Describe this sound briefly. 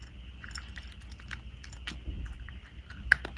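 Cat chewing dry kibble topped with bonito flakes: a steady run of faint crunches.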